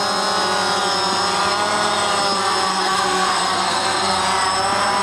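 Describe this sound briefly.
DJI Phantom quadcopter's four motors and propellers, fitted with prop guards, whining steadily in flight, with several pitches wavering gently up and down.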